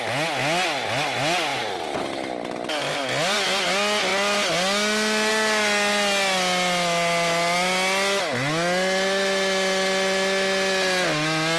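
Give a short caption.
Two-stroke chainsaw running at high revs while cutting wood, its engine pitch wavering and sagging under load.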